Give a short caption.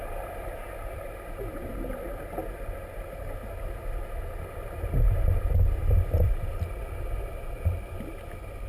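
Muffled underwater sound picked up through a camera's waterproof housing.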